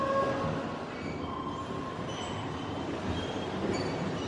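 A steady rumbling rush of noise with short, high squeals scattered through it, like an underground train running.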